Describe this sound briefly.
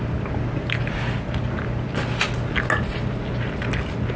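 Eating sounds: chewing and small clicks of cutlery against dishes, over a steady low hum.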